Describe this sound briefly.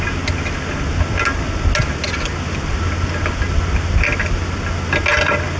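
Scattered light metallic clicks and clinks as the steel parts of a tractor clutch pressure plate are handled on a steel workbench.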